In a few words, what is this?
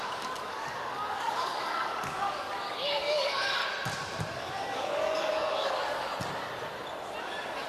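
volleyball match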